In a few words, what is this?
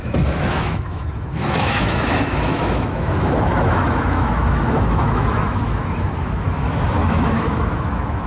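car traffic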